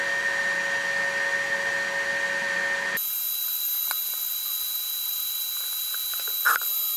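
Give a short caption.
Milwaukee M18 FUEL PACKOUT 2.5-gallon cordless wet/dry vacuum running with its hose sealed under water, straining to lift water up the hose, with a steady whine.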